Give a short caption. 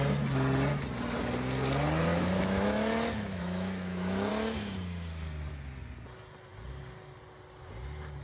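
A vehicle engine revving.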